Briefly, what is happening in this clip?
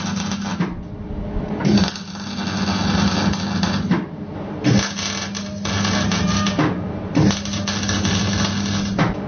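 Electric arc welding on steel tube.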